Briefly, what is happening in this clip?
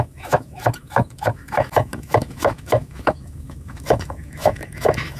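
A kitchen knife chopping squash and corn on a wooden cutting board.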